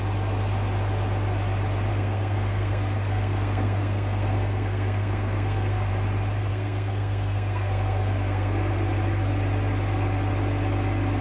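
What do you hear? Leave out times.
Crane's engine running steadily as it holds and lowers a steel H-beam on webbing slings.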